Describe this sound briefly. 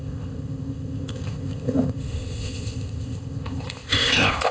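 Kitchen handling sounds: metal tongs and ceramic dishes clinking and knocking, and dishes set down on a stone counter, over a steady low hum.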